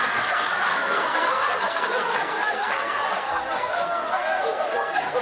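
Theatre audience laughing steadily together, many voices at once, in response to a comedian's punchline.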